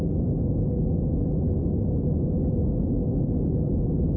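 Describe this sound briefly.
Airbus A321 in flight, heard inside the cabin: the steady low rumble of airflow and engines, with a faint held hum underneath. The sound does not change.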